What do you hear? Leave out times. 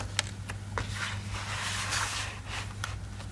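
Stiff card pages of a vintage Kubašta pop-up book rustling and clicking as the cover is opened and the pop-up spread unfolds.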